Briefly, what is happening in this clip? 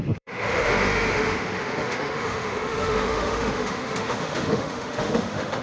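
Caterpillar backhoe loader's diesel engine running as the machine drives along a dirt track, slowly growing fainter.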